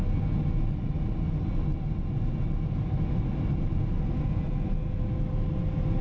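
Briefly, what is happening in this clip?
Steady cabin noise inside a Boeing 777 during landing, from final approach to rolling out on the runway: engine and airflow noise with a deep rumble underneath.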